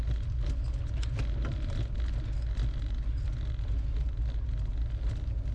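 Wind buffeting the microphone of a mountain-bike ride camera: a steady low rumble, with scattered clicks and rattles from the bike rolling along the trail.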